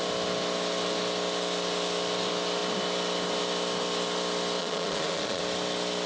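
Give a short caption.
Pressure washer running with a steady, unchanging hum, its wand spraying water over a car's bodywork with a constant hiss.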